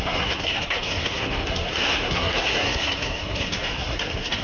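Mitsubishi Lancer Evo IX rally car at speed on a gravel stage, heard from inside the cabin: the engine runs under a steady roar of tyre and road noise, with constant sharp clicks and rattles of loose stones and the bodywork.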